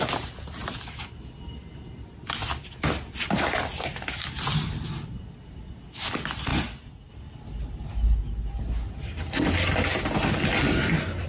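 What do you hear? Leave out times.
Paper sewing-pattern envelopes rustling and crinkling as they are handled and leafed through, with a few sharp taps.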